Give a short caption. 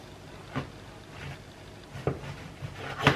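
Serrated bread knife cutting a crusty baguette on a wooden cutting board: a handful of soft knocks and crackles of the crust breaking.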